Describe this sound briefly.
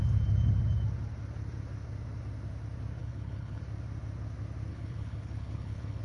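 Jeep Cherokee XJ engine running at a low crawl.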